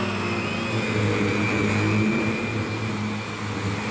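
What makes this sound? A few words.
vacuum cleaner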